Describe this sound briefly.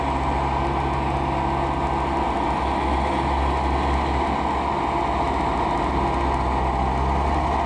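Tractor engine running steadily.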